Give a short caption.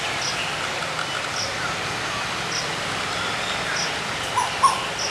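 Outdoor bird and insect ambience over a steady hiss.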